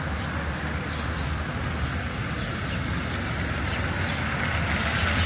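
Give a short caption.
A vehicle passing by.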